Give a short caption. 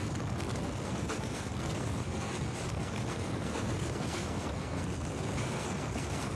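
Passenger train running at speed, heard from an open coach door: a steady rumble of the coaches with wind buffeting the microphone and many short clicks and rattles as it crosses a steel truss bridge.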